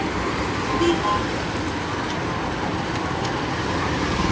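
Steady rumbling noise of road traffic and wind.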